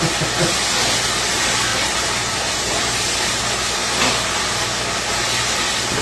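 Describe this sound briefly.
Steady hiss of ground taco meat simmering and sizzling in a steaming pan as its liquid cooks off, over a steady low hum.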